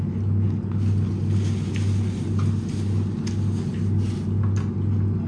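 Soft rustles and a few light clicks of french fries picked up by hand and eaten, over a steady low hum.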